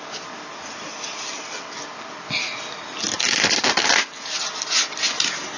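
A deck of tarot cards being shuffled by hand: quiet at first, then a quick, dense rustle of cards lasting under a second about three seconds in, followed by a few short card clicks and slaps.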